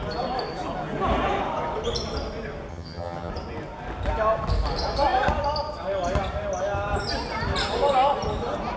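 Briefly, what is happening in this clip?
Basketball game on a hardwood court: the ball bounces, sneakers give a few short high squeaks, and players call out, all echoing in a large gym hall.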